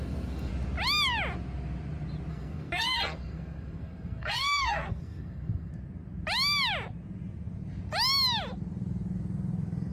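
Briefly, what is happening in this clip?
Young kitten meowing over and over, calling for its mother.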